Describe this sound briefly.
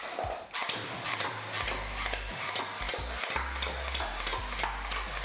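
Battery-powered automatic M16A4 toy gel-ball rifle firing continuously: its motor-driven mechanism makes a rapid, even run of clicks.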